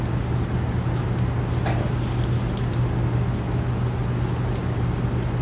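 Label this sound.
keyboard typing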